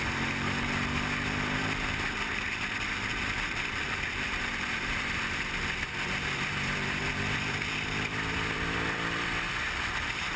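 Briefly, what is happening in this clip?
Motorcycle engine running under heavy wind rush on the microphone, its pitch climbing several times as it accelerates and dropping back between the pulls.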